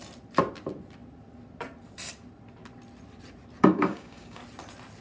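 Scattered knocks and clatters of bottles, a can and bowls handled on a tabletop, with a short hiss a little past two seconds in and the loudest clatter about four seconds in.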